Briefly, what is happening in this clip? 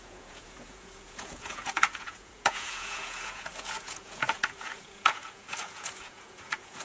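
Plastic cling film being pulled off its roll and stretched over a plastic bowl of dough.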